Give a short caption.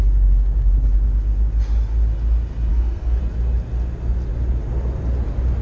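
Honda S2000 driving slowly with its roof down: a steady low rumble of engine and road noise, with a few faint clicks.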